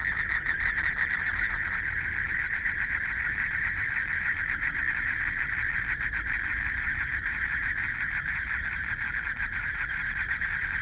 BiHu Park, Taipei City - Frogs sound
In the park, At the lake, Frogs sound, Traffic Sound
Binaural recordings
Taipei City, Taiwan, 19 March 2014, 19:31